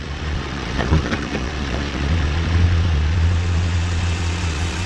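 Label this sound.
sway bar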